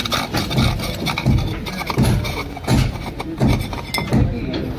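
Regular knocks about every three-quarters of a second as a PVC pipe fitting is twisted loose and pulled off the top of a borewell pipe by hand.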